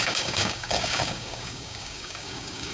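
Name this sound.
clicks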